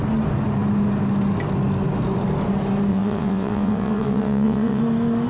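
Straight-piped Nissan RB25DET turbocharged inline-six, heard from inside the car, running under load. The engine note jumps up just after the start, then holds and climbs slowly as the revs rise.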